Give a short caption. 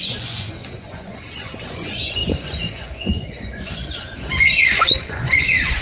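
Birds chirping: short high calls that come and go and overlap.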